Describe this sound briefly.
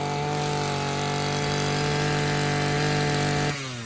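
Small brush cutter engine, already warm, running fast and steady.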